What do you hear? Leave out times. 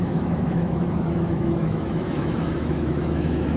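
A steady low engine drone, running evenly throughout.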